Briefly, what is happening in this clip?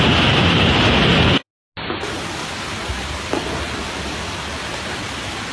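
Steady rushing of a waterfall, an even hiss of falling water.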